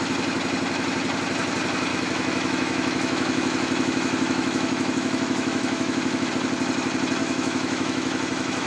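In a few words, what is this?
engine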